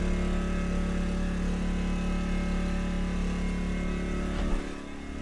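Steady drone of a generator engine running outside the fifth-wheel trailer, heard from inside. Near the end its low part thins out and a brief high chirp sounds.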